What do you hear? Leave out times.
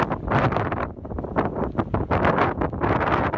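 Wind buffeting the microphone throughout, with scattered short rustling and crackling sounds on top.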